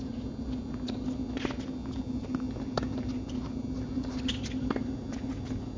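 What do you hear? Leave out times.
Tennis rally on an outdoor hard court.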